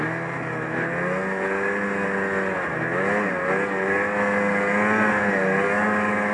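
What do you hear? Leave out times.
Ski-Doo snowmobile's 800 H.O. two-stroke twin running under throttle while riding through snow, the revs rising and falling over and over.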